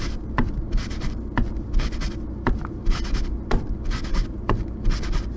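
Crumpled paper towel dabbed onto an ink pad and pressed onto a cardstock card, a papery rustle and scuffing, with a sharp tap about once a second.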